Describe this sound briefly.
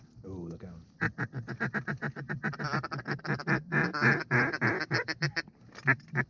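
Mallard duck call blown by a hunter to lure ducks in.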